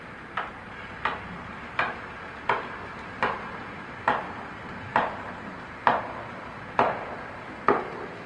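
Ten sharp blows from a striking tool at the base of a large pine tree, coming about one a second and slowing slightly as they go.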